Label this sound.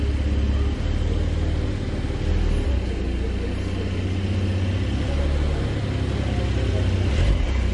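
car engine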